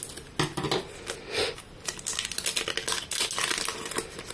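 Foil wrapper of a Pokémon booster pack crinkling in the hands as it is torn open, a run of irregular sharp crackles.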